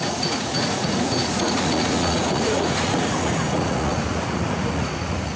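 LMS Black Five steam locomotive 45407 pulling slowly into a station platform with its coaches, wheels and running gear rumbling, with a high squeal that comes and goes.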